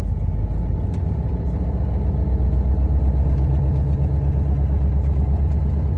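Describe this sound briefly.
Isuzu Erga KL-LV280L1 city bus running on its route: a steady low diesel-engine drone whose pitch drifts down and up as the bus slows and pulls away again.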